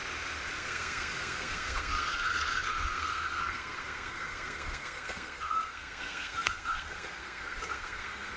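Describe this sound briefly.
Go-kart engine running hard on a racing lap, recorded onboard, its pitch rising and falling as the kart accelerates out of corners and slows into them, over a steady low rumble.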